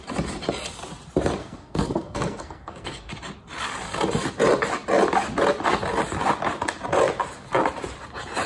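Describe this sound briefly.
Scissors snipping through stiff construction paper in an irregular series of short cuts, with the sheet rustling as it is turned.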